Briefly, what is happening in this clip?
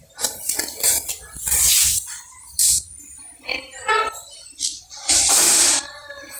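Busy shop background with indistinct voices and scattered noises.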